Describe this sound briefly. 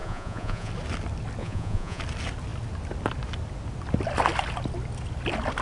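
Hooked blue catfish splashing and thrashing at the surface as it is reeled in toward the bank.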